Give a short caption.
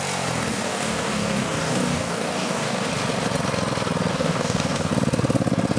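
Riding lawn mower engines running hard as the mowers race up a steep grass slope.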